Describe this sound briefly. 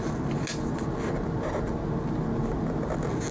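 Paper stickers being peeled and pressed onto planner pages by hand: scattered light clicks and ticks of fingers on paper.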